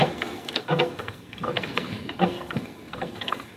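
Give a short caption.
Scattered light metallic clicks and knocks of hand tools and a drill chuck being handled at a metal lathe while one thread-cutting tap is swapped for the next in a brass workpiece.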